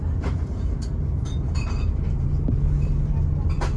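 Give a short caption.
Steady low rumble of an Airbus A330-900's cabin as the aircraft is pushed back on the apron.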